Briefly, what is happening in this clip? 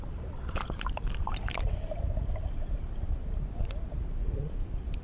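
Pool water sloshing and gurgling around a camera at and just below the surface.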